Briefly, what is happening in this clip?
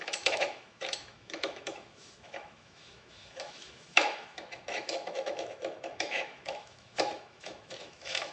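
Metal hand tools clinking, tapping and scraping against the footpeg bracket and pivot pin of a Suzuki DR-Z400S while the pin is worked out, in irregular clicks with short pauses.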